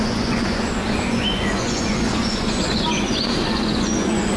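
Several songbirds singing in the trees: short high whistles, slurred notes and a fast trill about halfway through, over a steady low background hum.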